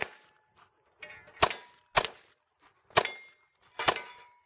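Five handgun shots fired at uneven spacing over about four seconds at steel targets. The steel plates ring with a metallic clang when hit.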